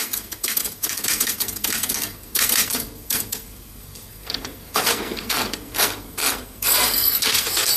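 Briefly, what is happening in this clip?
Typewriter keys clacking in quick, irregular runs.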